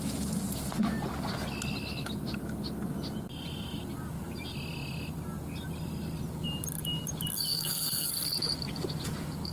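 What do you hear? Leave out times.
Outdoor pond-side ambience.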